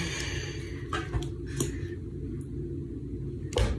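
Steady low room hum with a few faint clicks from small objects being handled, and one sharp tap near the end.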